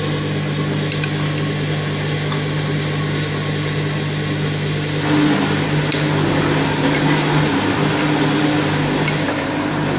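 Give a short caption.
Candy Grand'O Vita washing machine's drum motor running with a steady hum as the drum tumbles the wet load to distribute it evenly before the spin, with a few single sharp clicks.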